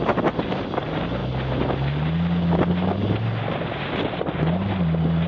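VW T4 Syncro van's engine running, its note rising and falling with the revs as the van is driven in snow. Wind buffets the microphone throughout, with a scatter of short crackles.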